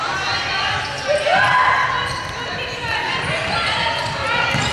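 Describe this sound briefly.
A futsal ball being kicked and bouncing on a wooden indoor court, repeated knocks echoing in a large hall, with players' voices calling out on court.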